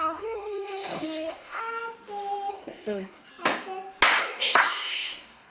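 A small child singing in drawn-out, held notes, with a few sharp hand claps about three and a half to four and a half seconds in.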